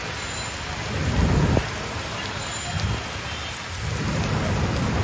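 Heavy rain pouring onto a paved street, a steady hiss, with a low rumble swelling about a second in.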